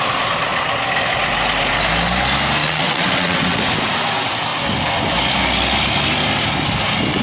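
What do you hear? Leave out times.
2002 Freightliner Classic XL semi tractor's Cummins ISX 14.9-litre straight-six turbo diesel running as the truck drives off, its pitch rising several times as it pulls away.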